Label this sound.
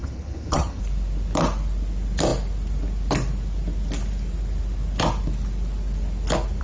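slime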